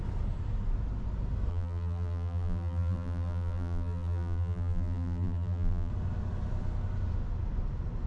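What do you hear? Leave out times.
Mercedes-Benz Actros truck driving, its diesel engine and road noise a steady rumble inside the cab.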